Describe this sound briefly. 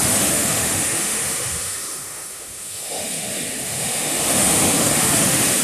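Ocean surf.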